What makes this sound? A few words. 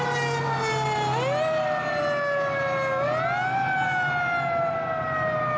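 siren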